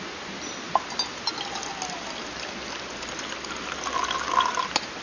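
A light metal clink about half a second in. Near the end, liquid is poured from a metal cook pot into a metal camp mug for about a second and a half, stopping with a clink.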